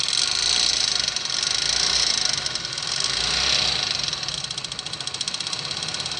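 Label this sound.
motorcycle engine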